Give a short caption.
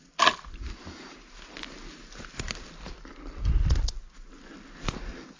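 Close movement noise from a person on the forest floor: clothing and gear rustling and footsteps on leaf litter and twigs.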